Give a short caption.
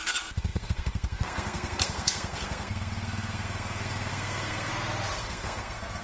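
Motorcycle started with its ignition key: a click, a brief whir of the starter.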